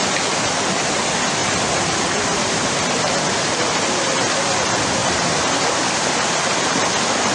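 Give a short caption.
Muddy floodwater rushing steadily down a road after torrential rain, a continuous wash of water noise with no letup.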